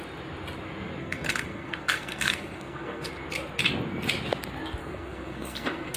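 Crisp fried phuchka shell crackling as a spoon presses potato filling into it: a string of small, irregular crunches and clicks.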